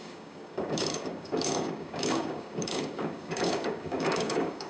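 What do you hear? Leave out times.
Hand ratchet wrench tightening a bolt on a car's rear hatch: about six or seven quick ratcheting strokes in a row, the pawl clicking on each swing.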